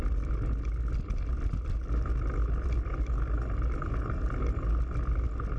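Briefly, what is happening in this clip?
Steady wind rumble on a bicycle-mounted GoPro Hero3's microphone while riding along a paved street, with tyre and road noise underneath.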